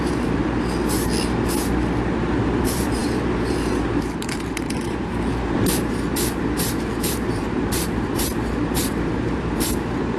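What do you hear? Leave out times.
Paint and clear coat spraying onto a wooden lure: many short hissing bursts.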